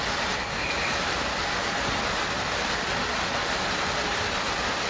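Steady, even rushing noise with no clear tone or rhythm.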